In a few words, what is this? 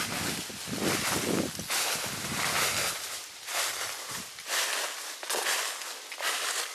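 footsteps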